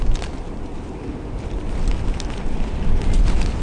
This is one of my first experiments recording with a Sound Devices; the set-up is Sound Devices 702 plus Audio Technica BP4029 stereo microphone. I am not sure if I had the channels linked correctly, as I had to boost the left a little in post-production to balance left and right channels. Haren is a very quiet district on the outskirts of Brussels, and the day we visited was very windy. There are many trains passing through, and lots of quiet green pockets of land. I was standing in a sheltered spot beside the wall that surrounds St Catherine's Church. I could hear very close by, the sounds of birds and the wind moving through the ivy; and more distantly, the trains passing and traffic moving gently in the nearby square. It is not my favourite recording ever; it's a little windy in places. However it does document a careful listening experience in what was to me a completely foreign land and sound scape.